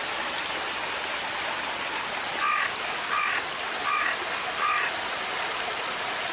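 Shallow stream flowing steadily over stones and riffles. About two seconds in, an animal gives four short calls, evenly spaced about three quarters of a second apart, standing out above the water.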